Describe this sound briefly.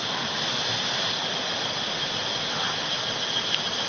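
Steady high-pitched insect chorus from the forest, holding one pitch, with a few faint clicks now and then.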